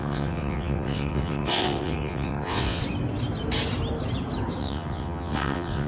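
A few sharp clanks of tongs against a carbon steel wok as chicken fajitas are stirred, the loudest about one and a half seconds in, some with a brief metallic ring.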